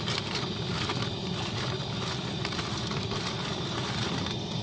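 Hollowed pointed gourds being turned and rubbed by hand in a steel bowl, giving soft scattered knocks and rustles, over a steady background noise.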